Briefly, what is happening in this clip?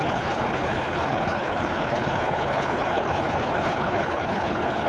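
New Holland Ghazi 65 hp tractor's diesel engine running steadily under load while it drives a wheat thresher, the thresher running along with it in one continuous, loud mechanical din.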